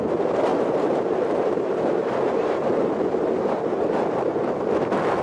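Steady wind noise buffeting the microphone.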